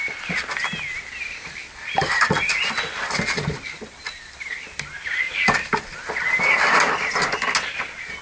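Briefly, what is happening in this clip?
Springer spaniel puppies yipping and whining in short, high squeaks as they play, with scattered short knocks in between.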